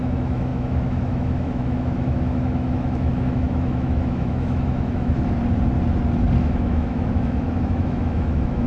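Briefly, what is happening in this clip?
Optare Versa single-deck bus under way, heard from inside the passenger saloon: a steady engine and drivetrain hum with road noise, and a few short knocks and rattles.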